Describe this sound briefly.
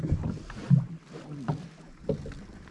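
Small waves slapping against the hull of an inflatable boat at sea: a series of irregular thumps and splashes, about five of them stronger than the rest.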